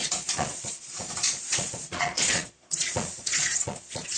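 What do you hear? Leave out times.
Pet dogs making noise in the background in irregular short outbursts, with some pitched, voice-like yelps. Short liquid squirting sounds from food-colouring squeeze bottles come in between.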